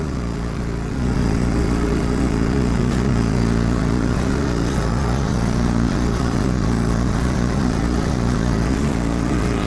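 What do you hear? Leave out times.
Cub Cadet riding lawn tractor's engine running steadily under way while it pushes with a front plow blade, its pitch shifting a little now and then.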